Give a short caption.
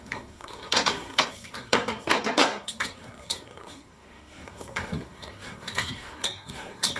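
Chrome tub spout being worked loose and pulled off its copper stub pipe by hand: a run of irregular metallic clicks, knocks and scrapes.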